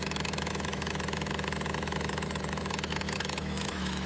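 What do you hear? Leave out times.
Corded electric demolition hammer chiselling into a concrete footer: a continuous, rapid hammering with a steady mechanical drone, easing off briefly a few times.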